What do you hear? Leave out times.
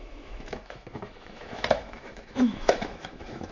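Cardboard product box handled and opened by hand: scattered light taps, scrapes and rustles of the card flaps.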